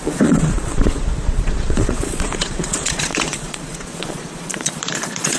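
Rustling and crackling close to the microphone: a couple of soft knocks about half a second in, then a run of fine crackles in the second half.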